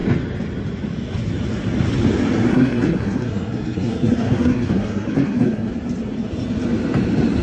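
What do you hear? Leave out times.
A train of historic passenger coaches departing and rolling past, its wheels clattering rhythmically over the track joints above a steady rumble.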